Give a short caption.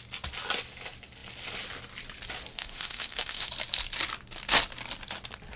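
Stiff chrome baseball cards being flipped through and shuffled in the hands: crinkly, papery rustling and sliding, with sharp little clicks as cards snap past each other. It comes in three spells.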